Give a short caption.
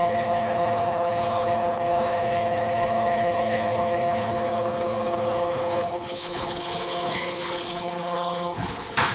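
Negri Bossi V480 injection molding machine running.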